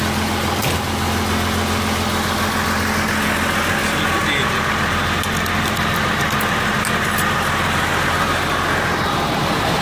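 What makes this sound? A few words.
truck engine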